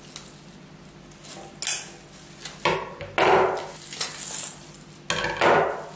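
Dishes and cooking utensils clattering and clinking as they are handled, in several short knocks that ring briefly; the loudest come about three seconds in and near the end.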